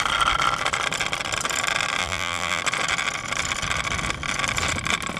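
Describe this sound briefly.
Water spray hitting a lit LED off-road light.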